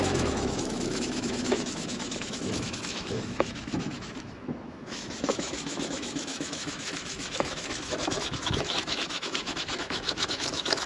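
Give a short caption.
Wet sanding of a plastic headlight lens with a water-soaked number one abrasive pad, a continuous uneven rubbing scrape in horizontal strokes.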